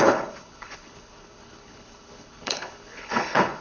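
Handling and knocking noises: a loud, short scuffing rush at the start, then quiet, then a few short knocks and a sharp click near the end.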